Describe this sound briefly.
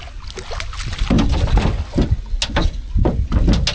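An irregular run of knocks and thumps on a boat deck as a redfish is landed and handled, with voices now and then.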